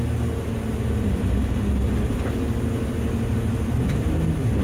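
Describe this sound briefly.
Garbage truck engine running as the truck drives, heard from inside the cab.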